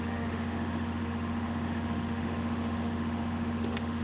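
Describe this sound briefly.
Steady low engine hum, like an engine idling at an even speed, unchanging throughout.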